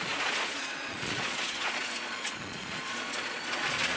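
Rally car at speed on a gravel stage, heard from inside the cabin: the engine running under a steady roar of tyre and gravel noise, with loose stones clicking against the car.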